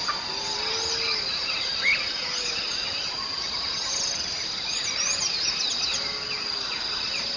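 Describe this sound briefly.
Dusk outdoor ambience.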